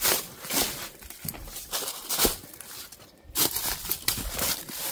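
Footsteps crunching through dry leaf litter, an uneven run of steps with a brief pause about three seconds in.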